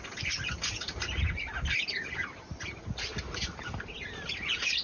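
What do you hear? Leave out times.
Small parrots, budgerigars and cockatiels, chirping, with many short calls overlapping.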